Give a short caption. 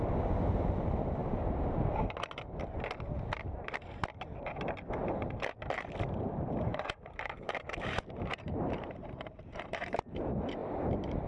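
Wind rushing over an action camera's microphone in flight under a paraglider, a steady low rumble.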